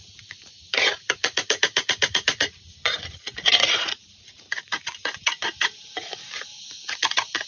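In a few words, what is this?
hand tool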